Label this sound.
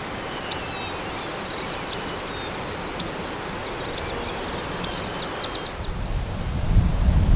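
insect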